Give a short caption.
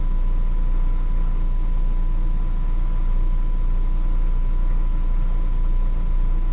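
Steady low hum with a faint constant high-pitched tone over it, unchanging throughout.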